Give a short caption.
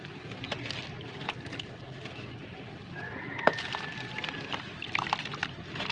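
Wet sand-cement chunk being squeezed and crumbled by hand in a plastic tub of water: water sloshing.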